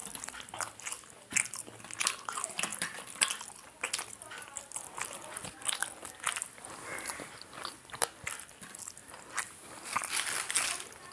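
A person eating grilled chicken by hand: close-up chewing, biting and crunching, with many irregular sharp smacks and clicks.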